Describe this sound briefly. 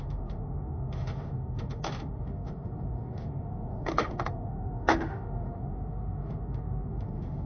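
A few sharp mechanical clicks and creaks over a steady low rumble.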